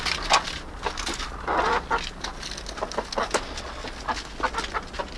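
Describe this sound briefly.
A flock of chickens, hens and roosters, clucking, with many short clicks and taps in between.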